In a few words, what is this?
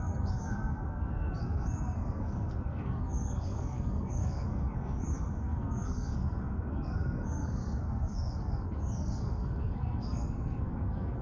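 bird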